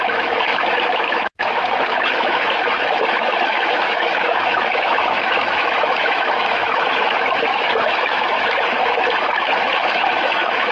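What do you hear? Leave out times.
Small stream cascading over rocks: a steady rush of splashing, trickling water.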